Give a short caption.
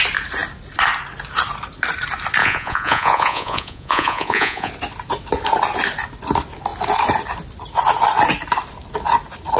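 Hands squishing, poking and stretching slime: sticky squelches, clicks and small pops as it is worked and pulled out of a plastic cup.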